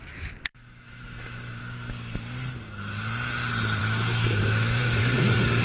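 Off-road 4x4's engine held at high revs under load as it claws up a steep dirt bank, its wheels spinning and flinging soil and stones; the engine sound builds over the first few seconds and then holds steady and loud. A couple of sharp knocks come right at the start.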